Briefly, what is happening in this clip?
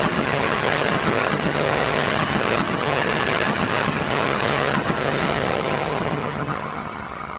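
Metro-North M8 electric commuter trains passing.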